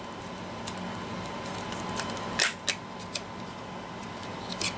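Clear plastic clamshell packaging of a CPU being pried open: a few short, sharp plastic clicks and crackles over a steady background hiss.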